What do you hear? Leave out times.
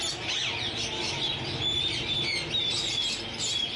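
Many caged parrots and other small birds chirping and squawking together in a dense chatter.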